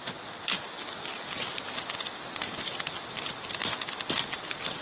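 Wood fire in a hangi pit crackling, with scattered sharp pops over a steady hiss and one loud snap about two-thirds of a second in.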